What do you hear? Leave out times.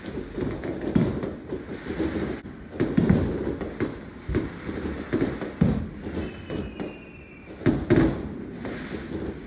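Many fireworks going off at once.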